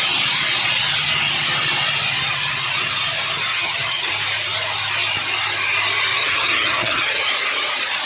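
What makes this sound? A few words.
spiral seed grader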